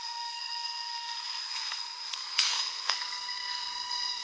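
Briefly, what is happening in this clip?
Cicadas droning steadily in a high, buzzing tone.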